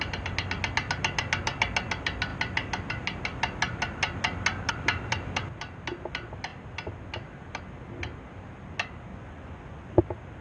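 Freehub of a spun rear road-bike wheel ticking as the wheel coasts: quick clicks at first that space out steadily as the wheel slows, the last about eight and a half seconds in. A couple of soft knocks near the end.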